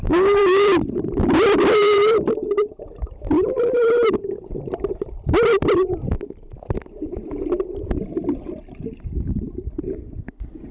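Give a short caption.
Underwater sound around a submerged camera.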